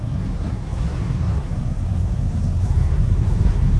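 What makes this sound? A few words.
car engine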